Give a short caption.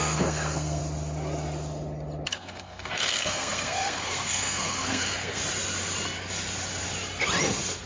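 Electric radio-controlled monster truck driving on a dirt track, its motor whine rising and falling with the throttle over the hiss of tyres on dirt.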